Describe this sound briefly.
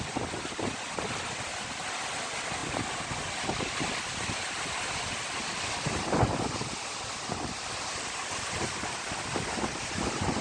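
Waterfall and white water rushing over boulders, a steady roar of falling water. Spray-laden wind buffets the microphone in a few short thumps.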